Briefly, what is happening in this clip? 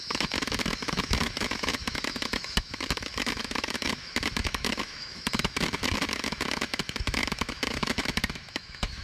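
Fireworks display: a dense barrage of shell bursts, bangs and crackling pops.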